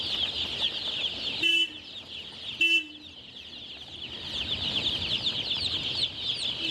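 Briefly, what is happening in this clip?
A crowd of young chicks peeping nonstop in a dense, high chorus.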